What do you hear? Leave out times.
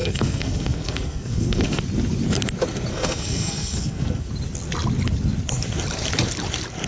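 Wind buffeting the microphone in a steady, uneven low rumble, with scattered small clicks and muffled voices.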